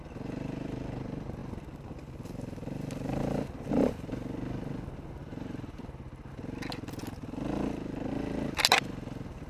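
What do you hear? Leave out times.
Dirt bike engine revving up and down in surges as the bike rides a trail, heard from on board, with a few sharp knocks.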